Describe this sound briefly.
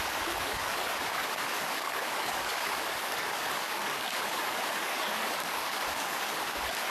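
Steady rush of a shallow river flowing past a cobble bank.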